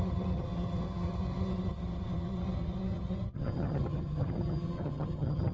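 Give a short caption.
A DJI drone's electric motors and propellers running in flight, picked up by the GoPro camera mounted on the craft: a steady buzzing hum made of several held tones that waver slightly.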